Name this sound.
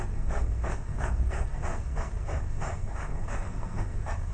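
pastel pencil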